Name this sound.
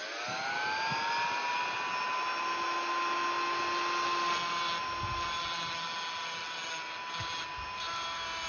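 rotary tool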